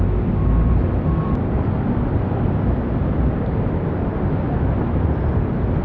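Steady, dense rumble of street traffic.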